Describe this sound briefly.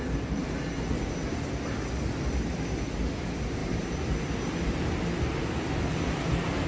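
A train running past with a steady rumble of wheels on the rails and a high whine of several pitches.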